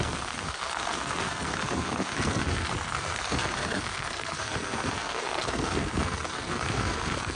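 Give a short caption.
Heavy rain pouring down steadily, a dense even hiss, with irregular low rumbles underneath.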